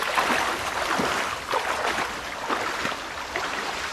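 Legs in waders wading through a shallow river current, the water sloshing and splashing around them in irregular surges over the steady rush of the stream.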